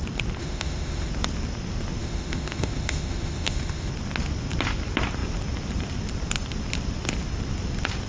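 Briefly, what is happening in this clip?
Wood fire crackling, with scattered sharp pops.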